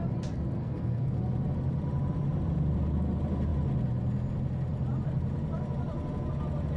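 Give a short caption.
MAN E2866 straight-six natural-gas engine of a 2009 MAN 18.310 HOCL-NL city bus, heard from inside the bus while it drives, its note rising and falling with speed several times.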